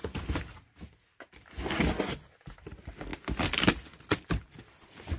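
Box cutter slitting the packing tape on a cardboard box and the cardboard flaps being pulled open: irregular scraping, tearing and rustling, loudest about one and a half and three and a half seconds in.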